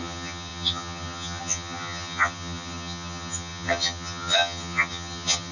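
Wooden spoon clicking and clinking against a glass bowl while stirring saucy instant noodles and vegetables: a scattering of faint separate clicks, the loudest about two-thirds of the way through.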